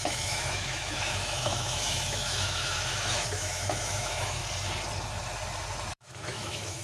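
Bitter gourd, onions and tomatoes frying in oil, sizzling steadily while a spatula stirs and scrapes through them, with a few light taps against the pan and a low steady hum underneath. The sound cuts out suddenly for a moment near the end.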